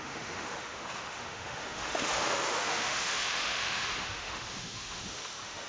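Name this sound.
ocean waves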